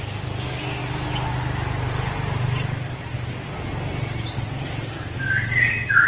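Birds calling: faint short chirps scattered throughout, then a louder run of stepped calls near the end, over a steady low hum.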